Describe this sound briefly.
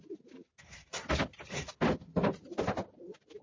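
Domestic pigeons cooing, mixed with clusters of knocks and clatter from metal tin nest boxes being handled and set on the shelves.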